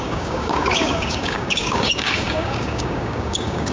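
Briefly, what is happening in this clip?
Tennis ball struck by rackets and bouncing on a hard court during a doubles rally.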